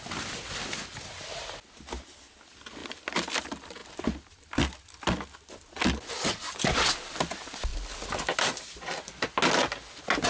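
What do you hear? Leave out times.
Soft rustling of a backpack and clothing.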